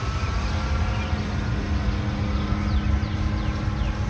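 Electric motor and propeller of a 1/6-scale balsa RC biplane in flight, a steady distant hum over a low rumble.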